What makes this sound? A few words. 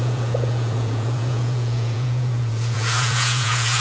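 water spray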